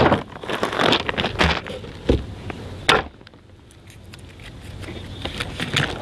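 Plastic packaging crinkling and rustling in short bursts as the parts of a wheel dibber are unwrapped and handled, with a sharp knock about three seconds in.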